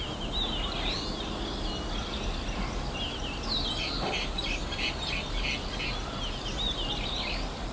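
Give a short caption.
Outdoor birdsong with several birds chirping and calling.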